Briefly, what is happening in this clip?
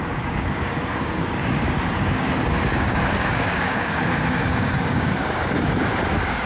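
Heavy farm machinery running steadily.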